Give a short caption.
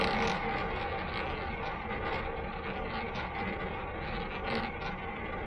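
Ball rolling around the track of a spinning double-zero roulette wheel, a steady whirring that slowly fades as the ball loses speed, with a few faint ticks.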